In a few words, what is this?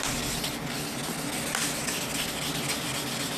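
abrasive pad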